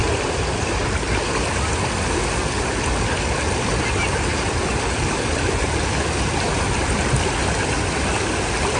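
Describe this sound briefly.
Shallow mountain creek rushing steadily over stones and gravel.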